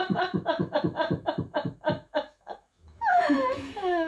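A woman laughing hard: a fast run of rhythmic ha-ha pulses, about four or five a second, that fades out about two and a half seconds in, then a high, falling squeal of laughter near the end.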